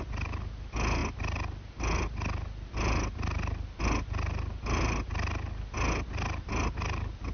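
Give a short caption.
Siamese cat purring steadily.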